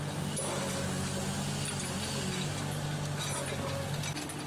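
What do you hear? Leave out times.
Hydraulic tracked excavators working: a diesel engine runs steadily under load as a grapple handles a felled tree.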